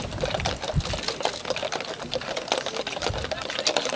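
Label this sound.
horse hooves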